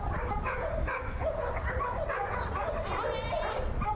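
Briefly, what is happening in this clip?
Many dogs barking over one another in a continuous stream of short, high-pitched barks, over a steady low rumble.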